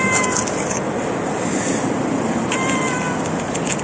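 A cat meowing twice: two short, even-pitched meows about two and a half seconds apart.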